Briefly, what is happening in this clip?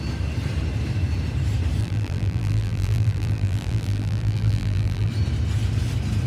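Double-stack intermodal well cars rolling past on the rails: a steady low rumble of wheels and trucks, with faint thin high squeals above it.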